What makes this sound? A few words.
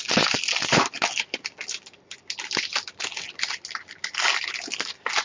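card pack wrapper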